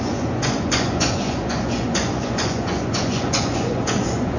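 Chalk writing on a chalkboard: a quick, irregular run of short taps and scrapes, about two a second, as letters are drawn.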